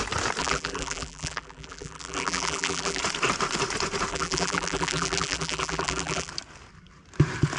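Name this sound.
pouring gravel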